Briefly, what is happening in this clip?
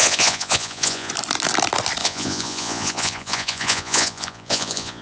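Foil wrapper of a Topps Holiday baseball card pack being torn open and crinkled by hand.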